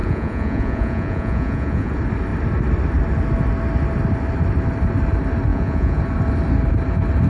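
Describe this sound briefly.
Large car ferry's engines and machinery running as the ship passes close by: a steady low rumble with a faint hum on top.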